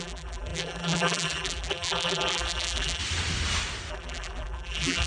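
A shirt's sleeves and arms rubbing and sliding along a wall as they sweep up and down: a few soft rubbing scrapes.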